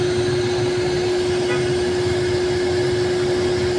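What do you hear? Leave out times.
Vacuum cleaner motor running steadily with a constant hum and hiss while it sucks a wet, shampooed carpet.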